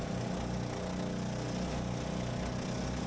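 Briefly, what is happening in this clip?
Twin engines of an outrigger boat running steadily at speed: a loud, even drone that holds without letting up.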